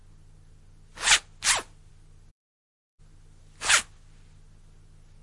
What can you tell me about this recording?
FX Hoodie Zipper LR
Zipper on a hood, up and down...
effects, recording, sounds